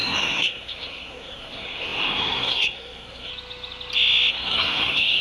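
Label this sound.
songbird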